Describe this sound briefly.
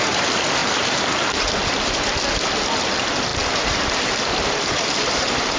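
Steady rush of running water around a hot-spring pool, with no clear rhythm.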